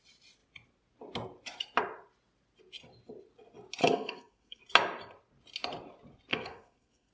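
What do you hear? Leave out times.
Small metal parts of an antique aluminium syringe clinking and knocking as they are taken apart by hand and set down on a wooden workbench: many short, separate clinks and taps with silent gaps between.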